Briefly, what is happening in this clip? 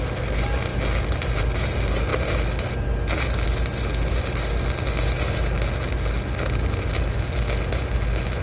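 Shielded metal arc (stick) welding with a 1/8-inch 7018 electrode at 127 amps, the arc crackling and sizzling steadily as the bead is run, over a low rumble.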